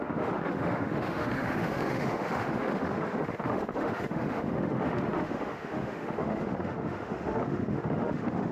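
Wind buffeting the microphone over the steady, broad rumble of a Philippine Airlines Airbus A330-343's Rolls-Royce Trent 700 jet engines as the airliner moves along the runway.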